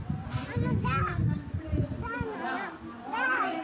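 Children's voices calling out in the background, two high-pitched shouts about half a second in and again near the end, over a low rumbling noise that stops about halfway through.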